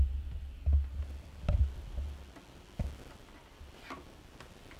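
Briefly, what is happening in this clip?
Handling noises from a turntable and its cables being moved and set up on a table: scattered sharp clicks and knocks.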